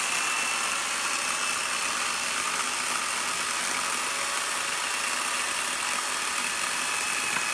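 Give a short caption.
Chainsaw running steadily as its chain cuts into the wood of a bonsai trunk, sending out chips, without a break.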